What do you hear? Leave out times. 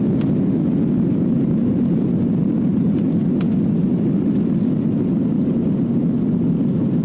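Boeing 737-800 cabin noise at takeoff thrust, heard from a window seat: a loud, steady low rumble of its CFM56-7B engines and airflow through liftoff and the initial climb.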